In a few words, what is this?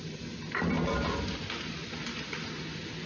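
food frying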